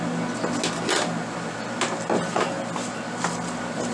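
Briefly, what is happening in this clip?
Kitchen handling sounds as cabbage rolls are served from a foil pan.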